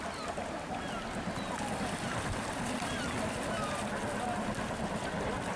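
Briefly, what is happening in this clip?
Seaside outdoor ambience: a steady wash of background noise with faint distant voices and a few short high bird chirps, broken by a couple of sharp clicks.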